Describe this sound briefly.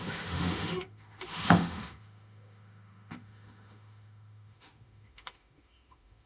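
Wooden frame pieces and a metal bar clamp being handled and the clamp tightened on a frame corner: scattered knocks, clicks and scrapes of wood and metal.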